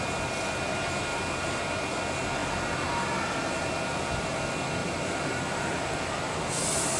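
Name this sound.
machinery noise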